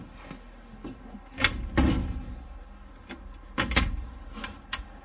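Clicks and knocks of a window latch and frame being worked and opened by hand, with a heavier thud about two seconds in and two sharp knocks near four seconds.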